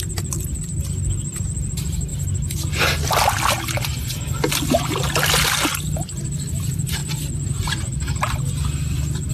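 Water trickling and splashing as it is scooped and poured by hand onto wet mud, loudest and busiest about two and a half to five and a half seconds in, over a steady low rumble.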